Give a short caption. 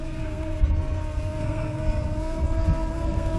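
DJI Phantom 3 Professional quadcopter's propellers humming.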